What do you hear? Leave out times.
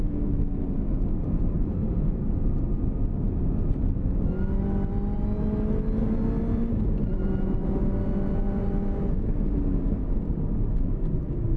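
R53 Mini Cooper S's supercharged 1.6-litre four-cylinder engine under hard acceleration on track, heard from inside the cabin.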